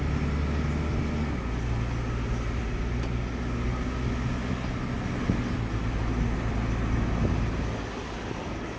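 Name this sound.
car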